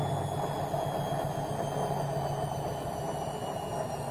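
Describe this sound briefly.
Logik L712WM13 front-loading washing machine on its final spin, slowing down. The motor whine falls steadily in pitch and the whole sound slowly gets quieter. Under the whine is the rumble of the drum's bad bearings.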